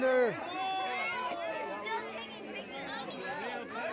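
Several people talking over one another, children's voices among them, with one loud, drawn-out call right at the start.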